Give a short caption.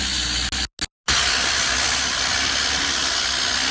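Engine of a wooden long-tail boat running steadily under way, a loud continuous drone with the rush of water and wind.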